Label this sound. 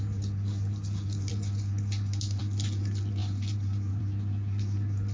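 chewing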